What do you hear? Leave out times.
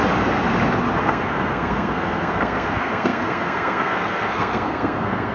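Road traffic on a highway, with cars passing by one after another.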